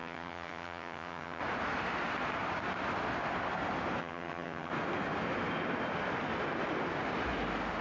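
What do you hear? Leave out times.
Jet engines of a Frontier Airbus A320 at takeoff power: a steady rushing jet noise as the airliner takes off and climbs away.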